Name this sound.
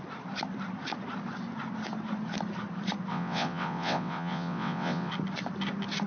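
bike tyre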